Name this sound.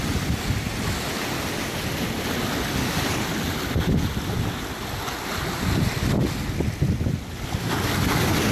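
ocean waves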